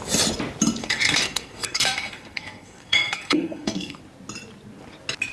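Cutlery clinking against plates at a meal table: a run of short, irregular clinks, some with a brief ring.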